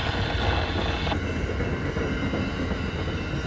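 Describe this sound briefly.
Amtrak stainless-steel passenger cars rolling past on the rails: the steady rumble and rattle of wheels and trucks, easing slowly as the train moves on.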